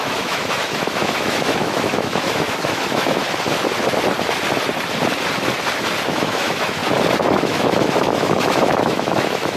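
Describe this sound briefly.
Water rushing and splashing along the hull of a Lancer 25 sailboat under sail, with wind buffeting the microphone.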